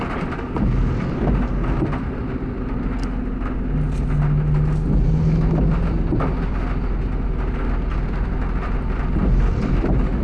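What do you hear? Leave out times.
Car driving in heavy rain: a steady hiss of rain and tyres on the wet road over a low engine rumble, with scattered sharp raindrop ticks.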